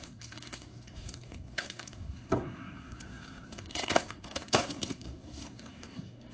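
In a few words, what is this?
card pack wrapper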